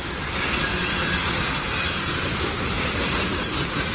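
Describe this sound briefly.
Freight cars of a manifest train (boxcars and covered hoppers) rolling past close by: a loud, steady rumble of steel wheels on rail with rapid clicking over the joints, and a faint high squeal from the wheels coming and going.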